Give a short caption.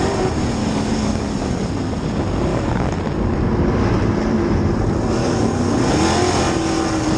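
Outlaw sprint car's engine at racing speed on a dirt oval, heard from inside the cockpit, its note rising and falling again and again as the driver gets on and off the throttle around the laps.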